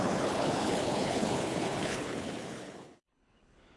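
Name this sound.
stream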